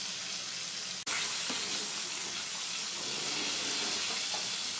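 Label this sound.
frying fish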